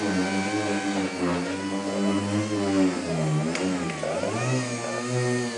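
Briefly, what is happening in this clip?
Rotary polisher with a foam pad running against a plastic headlight lens, its motor pitch rising and falling as it is pressed and eased off.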